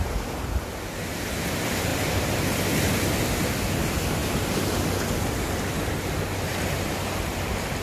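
Sea waves washing against the shore, swelling and easing, with wind buffeting the microphone in low bumps near the start and again near the end.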